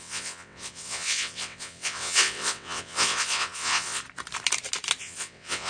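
Foil trading-card booster pack wrapper crinkling as it is handled and torn open: a continuous run of quick crackles and rustles.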